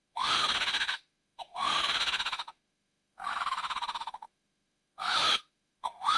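Sound-designed calls for the extinct giant flightless bird Dromornis stirtoni: about six harsh, rattling calls, each under a second long, some with a short note just before. Each call opens with a quick rise in pitch.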